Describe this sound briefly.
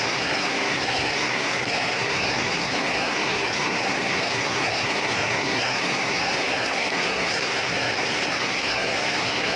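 Steady rain falling on corrugated metal roofs, a dense, even patter that holds at the same level throughout.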